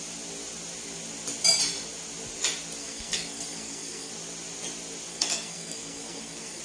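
Cutlery clinking against a plate at a meal: about half a dozen short, sharp clinks at irregular intervals over a steady low hum.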